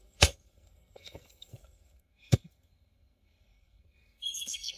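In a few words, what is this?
hoe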